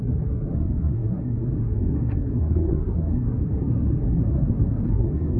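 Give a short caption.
Boeing 757-224's jet engines and airframe heard inside the cabin.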